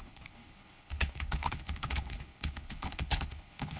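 Typing on a computer keyboard: a couple of lone keystrokes, then a quick run of key clicks from about a second in, as a short search phrase is typed.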